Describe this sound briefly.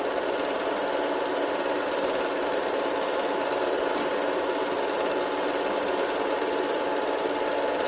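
Film projector running with a steady mechanical whir, the sound of a silent home movie being played back.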